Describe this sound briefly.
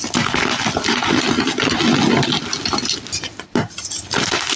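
Dyed gym chalk crushed and crumbled by hand.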